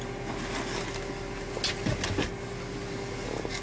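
Truck engine idling while it warms up, a steady hum heard from inside the cab. A few quick knocks come about two seconds in.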